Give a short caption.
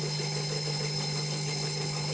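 Emco Unimat 3 mill running steadily.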